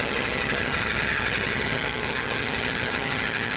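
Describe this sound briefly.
Adventure motorcycle engine running at steady low revs, with no revving.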